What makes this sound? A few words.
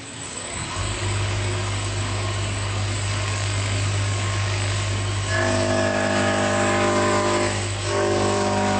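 wood lathe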